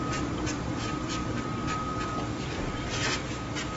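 Black marker drawing on paper: a run of faint short scratchy strokes as the tip moves across the sheet, over a faint steady high tone.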